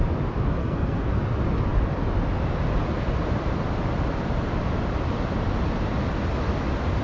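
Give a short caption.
Steady rushing outdoor noise of wind and distant ocean surf, with a low rumble from wind on the microphone.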